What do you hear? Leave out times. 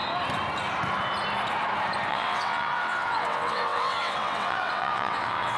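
Busy volleyball gym: a steady hubbub of many voices, with volleyballs being hit and bouncing on the court, and short high squeaks of shoes on the floor.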